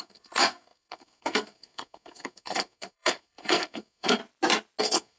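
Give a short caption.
Irregular clicks, taps and knocks of hands working at the metal casing and cables of a home power inverter as it is being taken apart.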